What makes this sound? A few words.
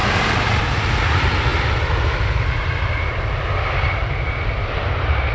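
jet airliner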